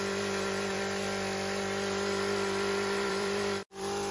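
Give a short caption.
Poulan Pro two-stroke chainsaw running at high revs as it carves into a wooden log, holding a steady pitch.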